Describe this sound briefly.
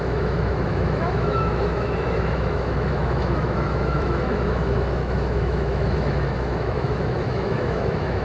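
Busy city street ambience: the murmur of a large crowd talking over a steady low rumble.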